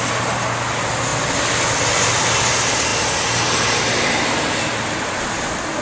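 Road traffic: a passing car's tyre noise, swelling to a peak two to three seconds in and fading again.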